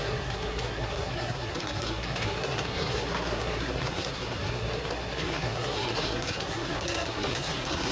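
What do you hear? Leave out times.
Minibus engine and tyre noise heard from inside the cabin while driving: a steady low rumble with road noise over it.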